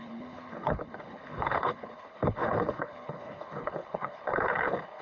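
Muffled underwater knocks and scraping clatter heard by a camera in its waterproof housing inside a lobster trap on the sea floor. There is a sharp click about a second in, then irregular bursts of clatter.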